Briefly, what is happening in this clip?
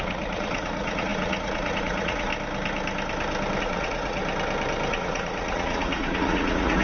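Denyo DCA-15SS-N generator's 1.6-litre three-cylinder Nissan diesel engine running unloaded, about a minute after its first cold start in years. The note changes slightly a few times.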